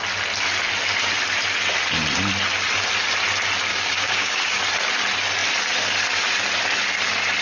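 Fish frying in hot oil: a steady, even sizzle.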